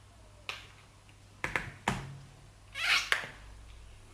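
A spoon clicking against a plastic bowl during spoon-feeding: a few light, sharp clicks, then a short scrape about three seconds in.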